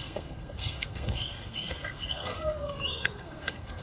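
A German shepherd puppy chewing a raw chicken leg quarter, with a run of short wet clicks and crunches as its teeth work the meat and bone. A bird chirps several times about one and a half seconds in.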